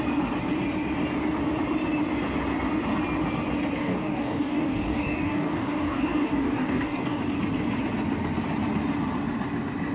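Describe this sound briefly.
Long string of loaded railroad flatcars rolling past close by.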